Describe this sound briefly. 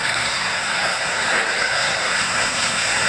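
A Honda Express moped's small two-stroke engine running as it is ridden along the street.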